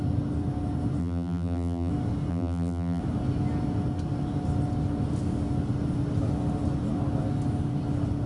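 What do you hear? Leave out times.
Boeing 787-9 Dreamliner's Rolls-Royce Trent 1000 turbofans at climb power just after takeoff, heard inside the passenger cabin: a steady, loud rush with a strong steady hum and a fainter higher tone running through it.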